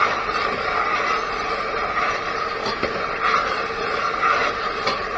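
Seasonings frying in oil in a stainless steel pot, a low steady sizzle with a few faint ticks of a spoon stirring against the pot.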